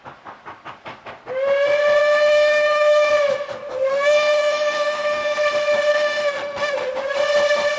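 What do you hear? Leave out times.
Reading T-1 class 4-8-4 steam locomotive 2102 working toward the listener, its exhaust beats quick, even and growing louder.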